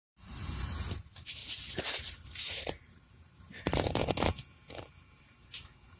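Scratchy rubbing and rustling of a phone being handled against its microphone, in several short bursts. A faint low rumble of distant thunder sits under the first second.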